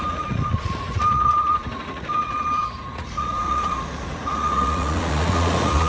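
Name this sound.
garbage truck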